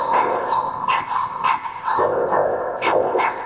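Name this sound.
dog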